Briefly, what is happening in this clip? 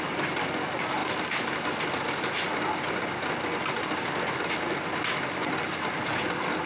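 A pot of eggs boiling hard on the stove, a steady bubbling hiss with scattered clicks and knocks; the water is rising toward boiling over.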